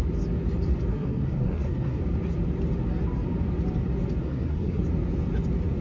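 Steady low rumble of an Airbus A320's engines and rolling wheels, heard inside the cabin as the airliner moves along the runway after touchdown.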